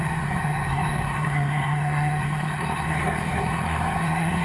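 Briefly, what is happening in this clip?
Race car engine heard from inside the cockpit, running hard without a break.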